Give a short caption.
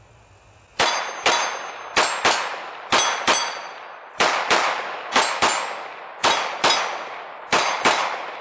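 Glock 45 9mm pistol in a CAA MCK conversion kit firing double taps: eight quick pairs of shots.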